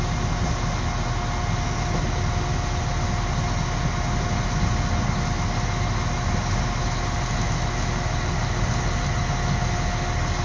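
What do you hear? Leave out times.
Running noise of a train heard from inside the carriage: a continuous rumble with a faint steady hum. It is heavier and bumpier.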